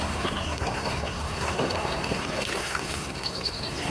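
Shallow chalk stream flowing steadily past the bank, with light rustling of reed stems as a hand reaches in among them.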